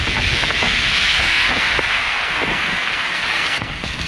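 Sea waves surging and washing over a shallow reef edge, a loud hiss that swells about a second in and falls away near the end, with wind buffeting the microphone underneath.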